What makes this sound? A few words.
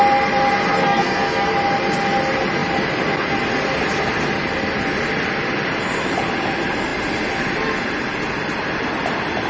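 passenger train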